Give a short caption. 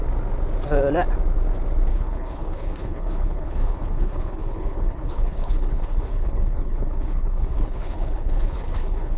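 Volvo truck's diesel engine running steadily at low speed, heard from inside the cab as a deep rumble.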